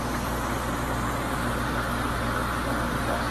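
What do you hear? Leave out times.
Steady low hum with a soft even hiss: room tone from running equipment.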